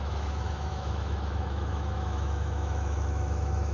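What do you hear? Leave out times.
Belarus 510 tractor's diesel engine running steadily under heavy load in third gear, pulling a fully laden trolley of grain sacks.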